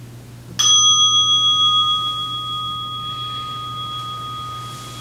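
A meditation bell struck once about half a second in, its clear ringing tone holding on and fading slowly, marking the end of the zazen sitting.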